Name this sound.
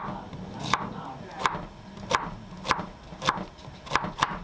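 knife chopping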